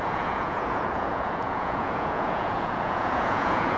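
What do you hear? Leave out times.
Steady dual-carriageway traffic noise: lorries and cars passing close by, a continuous rush of tyres on the road mixed with diesel engine sound.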